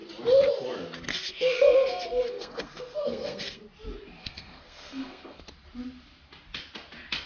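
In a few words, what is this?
child voice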